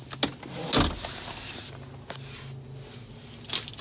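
A single sharp knock about a second in, with a few fainter clicks, over a steady low hum inside a car's cabin.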